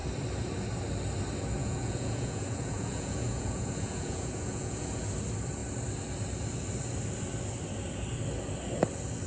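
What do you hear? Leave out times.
TIG welding arc on 316L stainless steel pipe, hissing steadily while filler rod is fed in. Two sharp clicks stand out.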